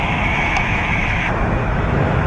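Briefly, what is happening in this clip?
Jet engines of KC-135 Stratotankers at takeoff power as the aircraft climb away: a loud, steady rushing noise with a faint high whine.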